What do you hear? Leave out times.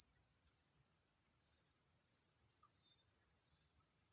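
Steady high-pitched drone of insects in riverside forest.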